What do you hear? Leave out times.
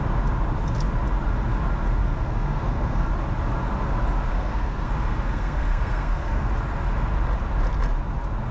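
Car on the move: a steady low rumble of engine and tyres on the road.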